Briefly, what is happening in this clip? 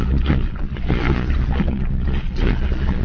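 Wind buffeting the microphone of a small sailing dinghy under way, a steady low rumble, with water splashing and slapping irregularly against the hull.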